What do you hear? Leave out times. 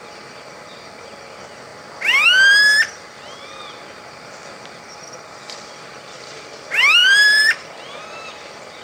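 Smooth-billed ani calling.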